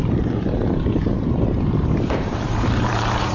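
Propeller biplane's engine droning steadily overhead. The drone comes in clearly about two and a half seconds in, over an even rushing noise.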